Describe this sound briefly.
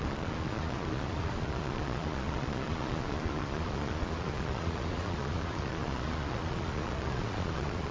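Steady loud rushing of river water.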